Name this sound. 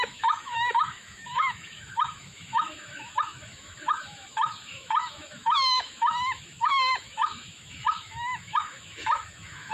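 waterhen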